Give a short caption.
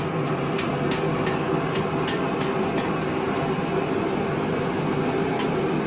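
Hammer striking red-hot rebar steel on an anvil while the guard and handle are shaped, heard as quick runs of sharp taps over a steady roar.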